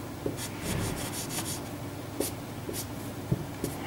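Felt-tip marker strokes rubbing across paper as a drawing is shaded in: a series of short, faint scratchy swipes.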